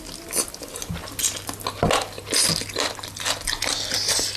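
Two people chewing and biting food with their mouths close to the microphone: wet smacks and short crunchy clicks, the sharpest about two seconds in.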